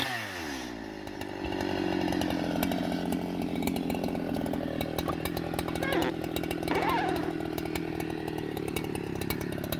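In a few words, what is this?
chainsaw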